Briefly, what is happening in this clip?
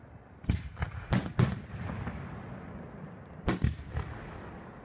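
Aerial firework shells bursting overhead.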